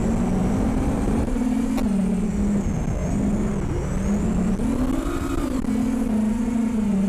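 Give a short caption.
FPV racing quadcopter's motors and propellers whining loudly as heard from its onboard camera, the pitch rising and falling with the throttle.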